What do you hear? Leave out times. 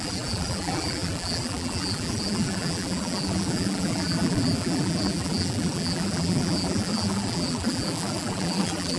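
Insects chirping in a steady, evenly pulsing high trill, over a low, uneven rumble of outdoor noise.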